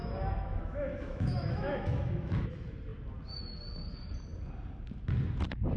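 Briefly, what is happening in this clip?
Pickup basketball on a hardwood gym floor: a basketball bouncing with dull thuds and sneakers giving several short, high squeaks as players cut and stop, all echoing in the gym.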